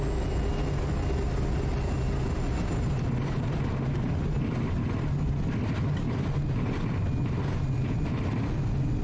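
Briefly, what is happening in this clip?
Quest Kodiak's single PT6A turboprop and propeller running steadily at low power through the flare and landing.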